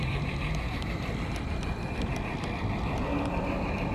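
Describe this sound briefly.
Large-scale (G gauge) garden railway train, a Shay locomotive and its tank and log cars, rolling steadily past on the track with a continuous rolling rumble and a few faint clicks of wheels over the rail joints.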